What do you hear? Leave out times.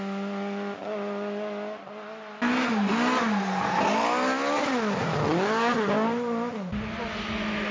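Rally cars driven hard past one after another (a Lada VAZ saloon, a Peugeot hatchback, a Lotus Elise), engines revving high, the pitch rising and falling through gear changes. Each pass breaks off abruptly into the next.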